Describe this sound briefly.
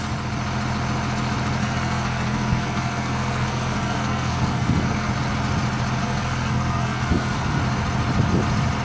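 Caterpillar 3116 inline-six turbo diesel of a 1997 GMC C7500 bucket truck running steadily with the boom raised.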